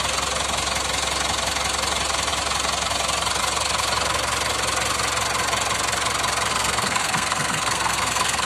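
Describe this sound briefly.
Perkins diesel engine in a Chevrolet C10 idling with a steady diesel knock.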